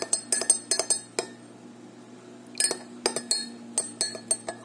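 Metal teaspoon clinking against the inside of a ceramic mug while stirring cocoa: quick clinks about five a second, stopping for about a second and a half midway, then starting again.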